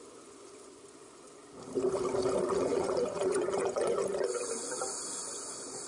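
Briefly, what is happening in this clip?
Scuba diver breathing through a regulator underwater: a hissing inhalation.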